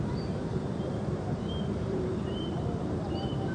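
Outdoor rural ambience: a steady low rumble of open-air noise with faint, short bird chirps repeating throughout.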